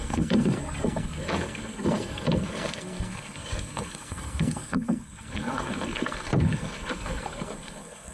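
Knocks and thumps in a canoe on the water: a paddle and gear bumping against the hull at irregular intervals, the loudest knock about six and a half seconds in.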